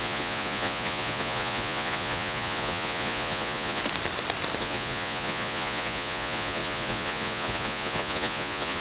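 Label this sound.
rain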